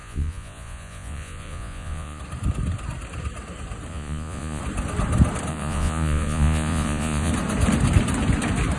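Miniature railway train passing close by: a low rumble with irregular knocks from the locomotives and wheels on the track, growing louder as the train goes by and loudest near the end as the rear locomotive passes.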